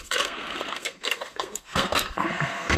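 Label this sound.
cordless drill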